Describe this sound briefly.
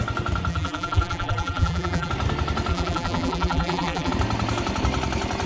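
Hand tractor's diesel engine running steadily under load with a fast, even knocking beat as it drags its implement through tall grass.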